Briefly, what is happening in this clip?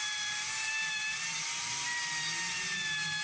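Die grinder fitted with a 3/8-inch Saburrtooth flame bit, cutting letters into wood. It gives a steady high whine whose pitch keeps wavering and dipping as the bit bites in and eases off.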